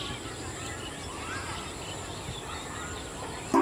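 Rural outdoor ambience with small birds chirping and calling throughout. Near the end, a sudden loud knock is followed by a short low tone.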